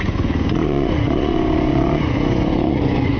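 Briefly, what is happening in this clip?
Dirt bike engine heard from on the bike, its pitch rising and falling constantly as the throttle is worked and the gears change while it is ridden hard over an off-road trail.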